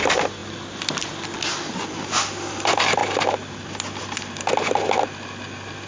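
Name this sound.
handling noise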